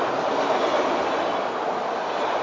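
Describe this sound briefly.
Freight cars of a long FEC train rolling past close by: the steady rumble and rattle of steel wheels on rail, with rhythmic clicks as the wheelsets cross rail joints.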